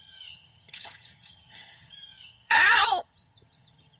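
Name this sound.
bird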